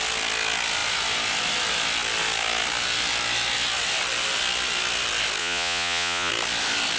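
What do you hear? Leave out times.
Large Tesla coil (a 3-million-volt resonator) firing continuously, its arcs breaking down the air with a loud, steady, rasping buzz.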